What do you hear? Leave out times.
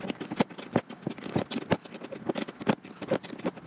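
Quick, irregular scraping and clicking of a metal hand tool against a bolt and the vent flange as dried construction glue is cleaned off the bolt threads.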